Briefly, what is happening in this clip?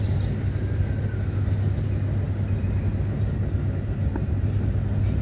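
Steady low rumble under a faint even background noise.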